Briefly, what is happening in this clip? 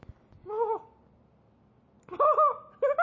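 High falsetto voice making wordless moans and squeals.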